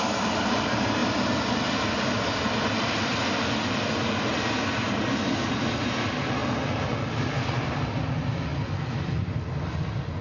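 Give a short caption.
Emirates Boeing 777-300ER's GE90 turbofan engines running loud and steady as the airliner taxis.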